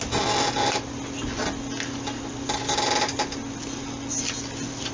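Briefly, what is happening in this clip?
Studio room tone.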